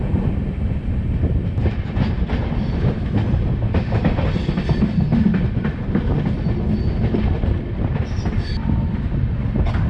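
Passenger train running at speed, heard from an open coach door: a steady rumble with the wheels clacking over rail joints.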